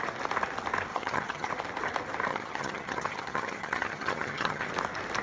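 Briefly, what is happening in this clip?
Audience applauding.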